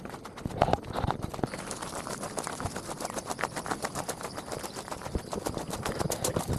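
Walking footsteps on a dirt and gravel footpath, a quick, continuous run of footfalls, with a louder thump about half a second in.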